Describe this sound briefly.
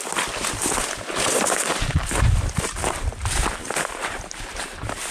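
Footsteps through dry grass and brush.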